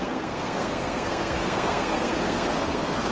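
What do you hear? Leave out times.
Rough sea surf breaking and washing over the rocks of a stone breakwater.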